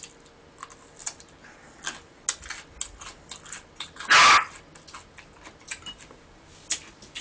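A dog barks once, loudly and sharply, about four seconds in, over soft clicks and smacks of eating and chopsticks close to the microphone.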